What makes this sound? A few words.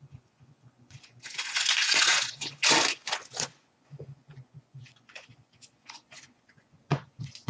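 card pack wrapper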